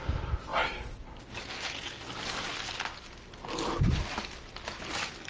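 Footsteps through dry grass and leaf litter, with rustling of brushed vegetation and scattered small snaps, and a dull thump about four seconds in.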